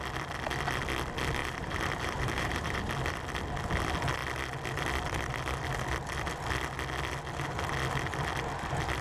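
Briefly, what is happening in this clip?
Wind rush and road rumble from a racing bicycle at speed.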